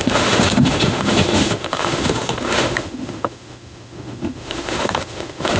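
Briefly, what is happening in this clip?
Cardboard box and plastic wrapping being handled.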